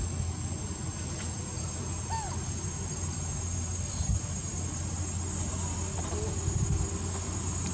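Insects droning steadily at a high pitch over a low rumble, with a few faint short chirps.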